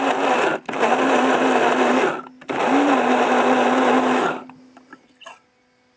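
Electric mini chopper pureeing mango flesh, run in pulses with short breaks; the motor hum dies away about four and a half seconds in.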